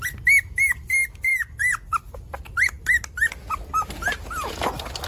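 Young puppy whimpering in a quick run of short, high cries, about three a second, dropping lower in pitch in the second half: the distress cries of a nursing pup picked up and taken from its nest.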